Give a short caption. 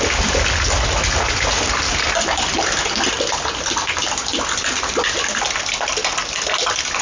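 Steady heavy rain during a thunderstorm, a dense hiss full of small crackling drop impacts.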